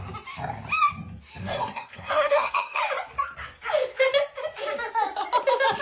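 Hearty laughter in quick, repeated bursts.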